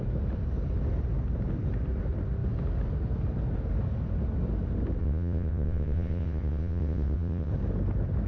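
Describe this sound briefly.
Many motorcycle engines running together as a long procession of bikes rides by, a steady loud rumble with wind buffeting the microphone.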